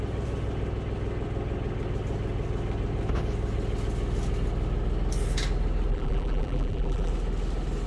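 Small wooden tour boat's motor running steadily at cruising speed, a low even drone. Two short sharp clicks come a little past the middle.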